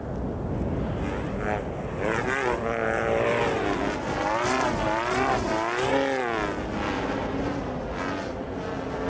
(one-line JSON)
{"title": "Sychronous kite flying", "date": "2011-11-25 16:43:00", "description": "2 kite fliers practicing extremely precise synchronous flying on a windy day.", "latitude": "52.48", "longitude": "13.39", "altitude": "44", "timezone": "Europe/Berlin"}